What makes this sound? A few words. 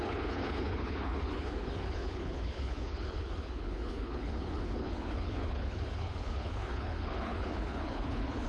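jet engine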